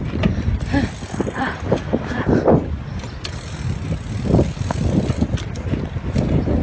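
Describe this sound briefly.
Bicycle ridden slowly on a road.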